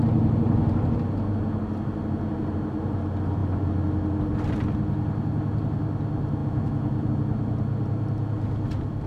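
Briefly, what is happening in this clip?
2014 Chevrolet Silverado's 5.3-litre V8 running through Stainless Works long-tube headers, an off-road Y-pipe and a Corsa Sport cat-back exhaust. First a steady cruising engine note heard from inside the cab.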